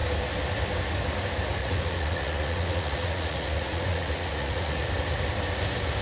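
Steady low rumble of distant engine noise, with a faint constant hum over it.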